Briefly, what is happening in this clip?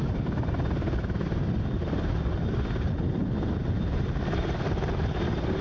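Royal Navy Merlin helicopter running on the ground with its rotors turning: a loud, steady noise of the turbine engines and rotor.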